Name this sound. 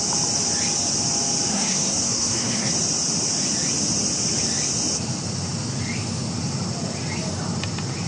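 cicada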